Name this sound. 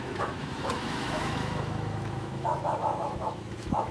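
motorcycle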